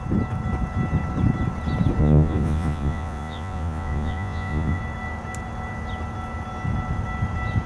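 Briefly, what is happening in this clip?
Amtrak Hiawatha passenger train sounding three long blasts on its chime horn as it approaches; the last blast drops in pitch as the train passes.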